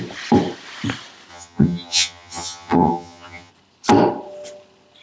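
Ukulele being slapped and tapped by hand on its body: about six separate hollow knocks, some with the strings ringing faintly. Near the end a strum sounds a clear note that rings on.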